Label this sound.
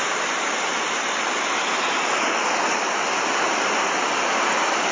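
propane torch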